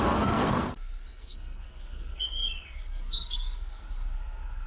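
A loud, steady rushing noise that cuts off abruptly about a second in. It is followed by songbirds chirping and singing in short, scattered phrases over a faint low rumble.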